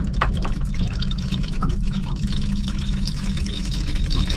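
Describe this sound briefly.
Old engine coolant draining in a thin stream from a boat's inboard engine into a plastic bowl, trickling and splashing steadily, over a steady low hum.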